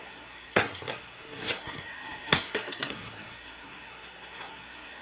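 Spoon and dishes knocking and clinking during a meal, a quick run of sharp knocks in the first three seconds, then it settles.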